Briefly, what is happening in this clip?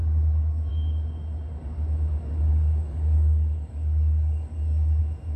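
A freight train led by EMD diesel locomotives rolling past with a long string of tank cars. Its deep rumble swells and dips in quick regular pulses as the cars go by.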